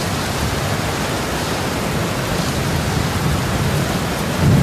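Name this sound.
water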